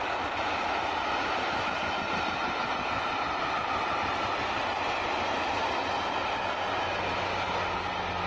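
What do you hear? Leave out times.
A steam locomotive hauling a train of coaches passes at speed on the main line.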